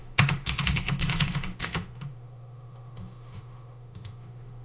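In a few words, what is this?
keyboard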